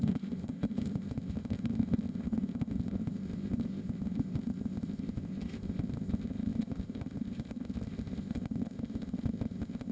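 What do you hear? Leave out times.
Steady rumble and rattle of a bicycle ridden over a rough, overgrown dirt track, carried through the bike-mounted camera, with a constant low drone.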